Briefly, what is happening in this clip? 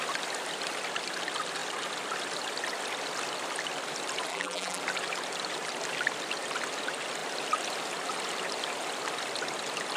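Steady rushing of running water, with a few small clicks here and there.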